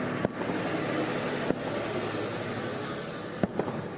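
Fireworks bursting: several sharp bangs, about half a second in, near the middle, and a quick pair near the end, over a steady wash of background noise.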